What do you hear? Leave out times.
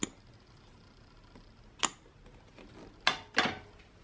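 Scattered clicks, knocks and light rattles of hands and a tool working among the hoses and plastic fittings of a car's engine bay, as a small vacuum hose is worked off its fitting. About half a dozen sharper knocks stand out.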